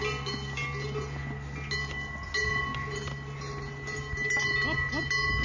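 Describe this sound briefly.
Cowbells on a herd of walking cattle, ringing steadily with several overlapping tones and a few sharper clanks.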